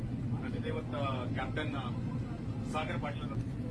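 A man speaking over an airliner's cabin PA in short phrases, over the steady low hum of the aircraft cabin.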